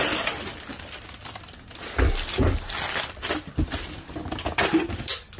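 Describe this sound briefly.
Plastic packaging bag crinkling and a cardboard box being handled, with a few dull knocks as the wrapped desoldering station base unit is lifted out.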